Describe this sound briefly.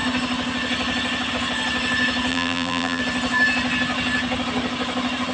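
Engine-driven sawmill saw running steadily with a constant hum while a wooden plank is pushed through the blade.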